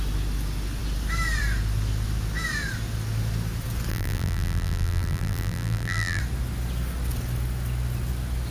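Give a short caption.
A crow cawing off and on, about five short, single, falling caws.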